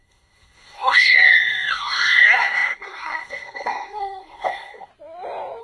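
A toddler's loud, high-pitched squeal of laughter starting about half a second in and gliding down, followed by a run of shorter laughing cries that fall in pitch.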